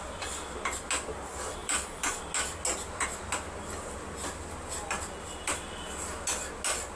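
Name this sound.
spoon in pan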